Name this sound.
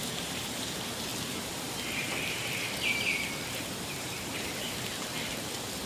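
ambience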